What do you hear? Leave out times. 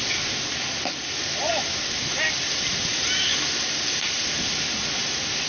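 Wind rumbling in gusts on the microphone over a steady outdoor hiss, with a few sharp pops of pitched baseballs striking glove or bat, about one per pitch.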